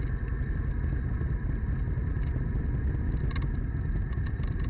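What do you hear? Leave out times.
Motorcycle engine heard close up from the rider's own bike.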